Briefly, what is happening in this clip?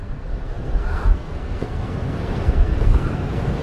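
Steady wind noise on the microphone: an even, low rumbling hiss with no breaks.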